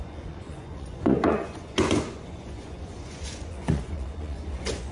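Kitchen utensils knocking as sugar and seasoning powder are spooned into a ground-pork filling: four separate knocks spread over a few seconds.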